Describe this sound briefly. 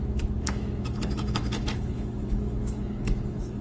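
A metal coin scraping the coating off a lottery scratch-off ticket in short, irregular strokes, over a steady low hum.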